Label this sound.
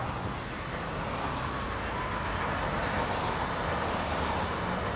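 cars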